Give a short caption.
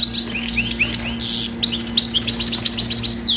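European goldfinch singing.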